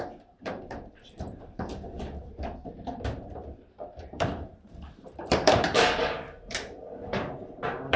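Table football game in play: rapid clicks and knocks of the ball against the plastic players and the table, and rods sliding and striking, with a louder clatter about five and a half seconds in.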